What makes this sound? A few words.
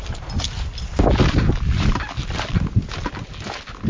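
footsteps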